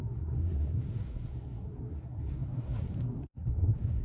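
Ford Taurus heard from inside the cabin while driving: a steady low road and engine rumble. The sound cuts out for an instant about three and a half seconds in.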